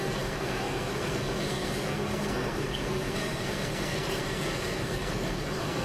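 Steady engine and road rumble inside a vehicle driving slowly over a rough stone-paved street.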